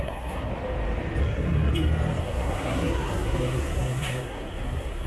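Diesel engine of a city bus passing close by, its low rumble swelling about halfway through as it goes past, with a brief high hiss a little after four seconds.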